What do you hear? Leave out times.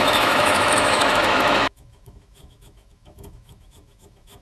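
Workshop machining noise.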